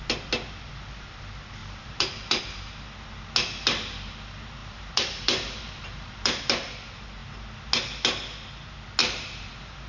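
Hammer tapping a chilled bearing race into a Salisbury differential housing, seating it on its pinion-depth shims. The sharp metal taps come mostly in pairs about every second and a half, each ringing briefly.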